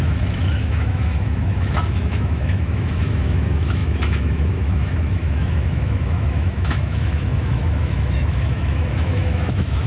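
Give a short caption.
Steady low roar of the burners under large karahis of frying sev, with the hiss of hot oil and a few sharp clinks of metal utensils against the pans.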